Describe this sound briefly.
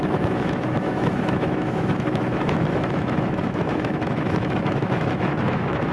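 Motorboat underway: a steady engine drone beneath the constant rush of wind buffeting the microphone.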